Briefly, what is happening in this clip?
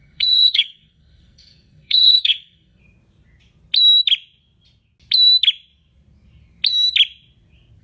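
Caged prenjak (a small warbler-type songbird) calling over and over.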